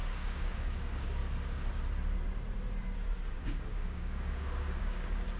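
Refuse collection truck's engine running steadily as the truck drives slowly, heard from inside the cab: a low drone with a hiss over it. A few sharp clicks come through about one and a half seconds in, again a little later, and near the end.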